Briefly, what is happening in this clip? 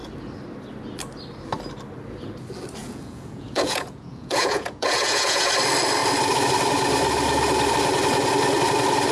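Scooter engine started with its variator cover off, so the drive belt and pulleys run exposed. A few sharp knocks come first.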